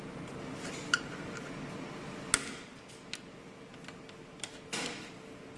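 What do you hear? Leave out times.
Scattered sharp clicks and ticks of a small metal tool prying at plastic push-pin clips in a plastic trim panel.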